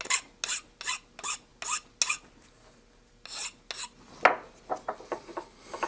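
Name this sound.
file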